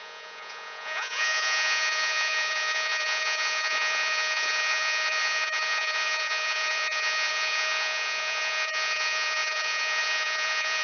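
Petrol disc cutter (rail saw) revving up about half a second in, then running flat out as its abrasive disc cuts through a steel rail: a steady whine over a grinding hiss.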